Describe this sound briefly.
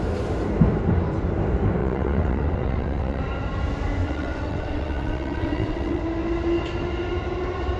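Running noise of a Keihin-Tohoku–Negishi Line electric commuter train heard from the driver's cab: a steady rumble of wheels on rail with a few sharp clicks.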